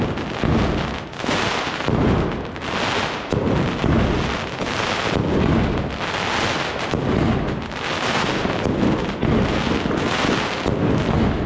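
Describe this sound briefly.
New Year's Eve fireworks.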